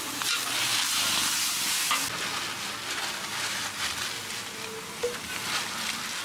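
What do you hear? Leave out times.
Egg, greens and noodles frying in a hot wok, a steady loud sizzle with a metal spatula scraping and tapping against the wok. The sizzle surges louder several times as food is moved and added.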